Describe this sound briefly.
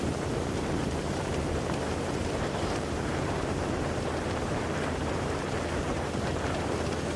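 Speedboat running fast over the water: a steady engine drone under rushing wind and water noise, with wind buffeting the microphone.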